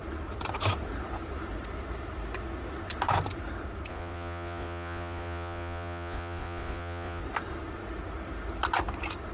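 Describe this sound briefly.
Small steel lock parts of an antique percussion pistol clinking and clicking against each other and against a screwdriver and locking pliers as the action is put back together. The clicks are scattered and sharp, about seven of them.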